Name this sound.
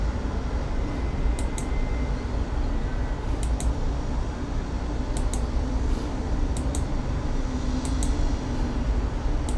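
computer click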